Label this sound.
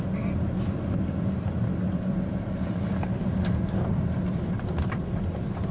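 car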